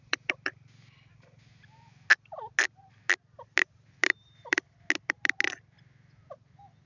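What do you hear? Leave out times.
Grey francolin calling.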